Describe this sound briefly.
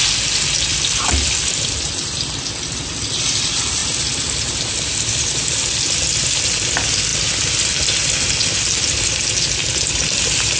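Masala-marinated taad fish pieces sizzling as they shallow-fry in hot oil in an iron tawa, with a few short clicks. The sizzle grows louder as more pieces go into the pan.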